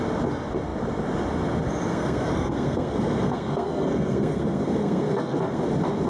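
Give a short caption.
Passenger trains running close by: wheels clattering over rail joints and points with a steady rumble, and a faint wheel squeal now and then. The sources are a rake of DB Intercity coaches leaving the station and four coupled NS Koplopper (ICM) electric multiple units running out beside it.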